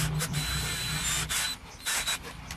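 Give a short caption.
Cordless drill running in several short bursts, its bit working through a leather strap into a wooden shield board, with a thin high whine in each burst.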